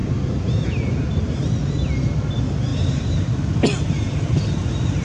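Outdoor ambience: a steady low rumble with a high, falling chirp repeating about once a second, and one sharp click about three and a half seconds in.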